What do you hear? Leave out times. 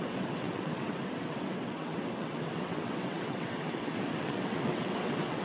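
Atlantic surf breaking and washing over rocky shore ledges.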